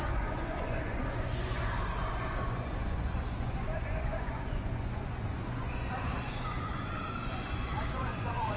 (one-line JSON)
{"title": "Zhongxiao E. Rd., Taipei City - Students and people flee", "date": "2014-03-24 06:36:00", "description": "Riot police in violent protests expelled students, All people with a strong jet of water rushed, Riot police used tear gas to attack people and students, Students and people flee", "latitude": "25.05", "longitude": "121.52", "altitude": "27", "timezone": "Asia/Taipei"}